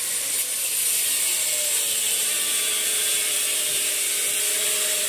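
A loud, steady hissing mechanical noise, like a power tool running, with faint held tones underneath.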